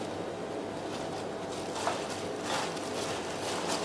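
Plastic-gloved hand rustling in a ceramic bowl of breadcrumbs while coating squid pieces: soft crinkling and scraping, with a few light clicks.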